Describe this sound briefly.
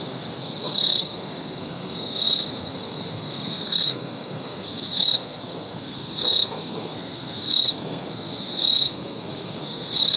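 Chorus of night-calling insects.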